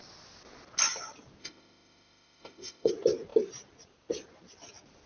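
Marker writing on a whiteboard: a sharp click about a second in, then a quick run of three short strokes about three seconds in and another just after four seconds.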